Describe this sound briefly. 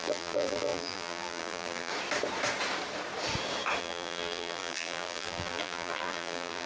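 Whiteboard being wiped with a duster.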